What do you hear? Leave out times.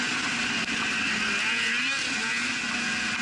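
Snowmobile engine running steadily under throttle while riding over snow.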